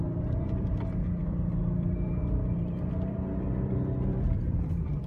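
SUV engine running steadily under load while driving over soft sand dunes, heard from inside the cabin as a low drone with a rumble beneath it.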